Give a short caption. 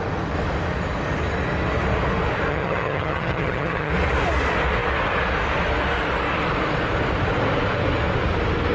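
KLM Cityhopper Embraer E-Jet's twin turbofan engines landing: a steady jet rush through approach and touchdown.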